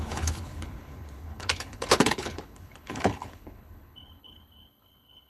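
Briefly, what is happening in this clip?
Clattering and knocking of plastic appliances and electrical cables being handled and pulled about in a car boot, in irregular bursts.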